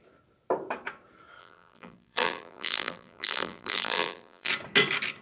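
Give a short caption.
Hand ratchet and wrench clanking and clicking on the steel lower mounting bolt of an old front shock absorber as the bolt is worked loose.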